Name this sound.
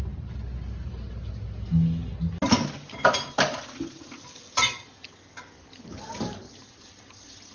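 clatter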